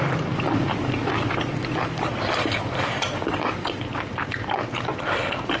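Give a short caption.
Close-miked chewing of grilled pork intestine salad: wet smacking mouth sounds and crisp bites, dozens of short irregular clicks.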